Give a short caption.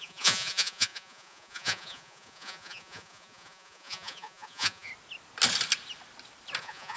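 Staple gun firing staples through chicken wire into a wooden frame.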